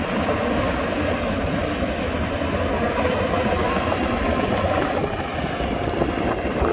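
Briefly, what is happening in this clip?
Diesel engine of a Shantui DH17 crawler bulldozer running under load as it pushes soil, with the clanking of its steel tracks.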